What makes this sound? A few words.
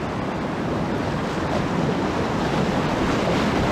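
river rapid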